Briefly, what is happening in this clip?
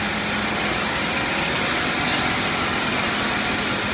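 Running PVC pipe extrusion line machinery.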